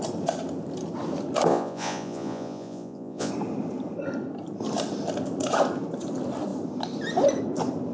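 Long butcher's knife cutting through raw whole chickens on a plastic cutting board: irregular crunches and sharp knocks as the blade goes through the carcass and meets the board, the loudest about one and a half seconds in and near the end, over a steady background noise.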